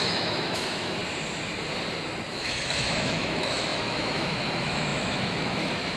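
WMTCNC VMC1580L vertical machining center milling a block under flood coolant: steady cutting noise from the spindle and cutter with a thin, steady high whine, and coolant splashing over the work.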